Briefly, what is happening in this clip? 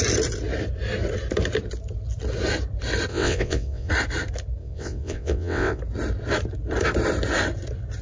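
Small clicks, taps and scrapes of metal laptop parts as a MacBook Air's replacement display hinge is worked into place in the aluminium base.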